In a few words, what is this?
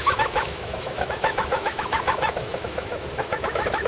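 goose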